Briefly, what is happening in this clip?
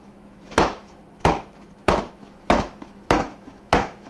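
A series of heavy knocks or thuds.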